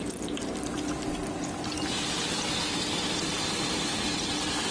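Hot grease crackling and popping in a frying pan, with scattered sharp pops. About two seconds in, a loud, steady hiss starts suddenly and becomes the loudest sound, then cuts off about three seconds later.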